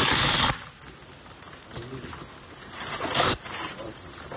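Chuck roast in broth sizzling in a hot pot: a loud hiss that stops short under a second in, then faint sounds and a brief knock about three and a half seconds in.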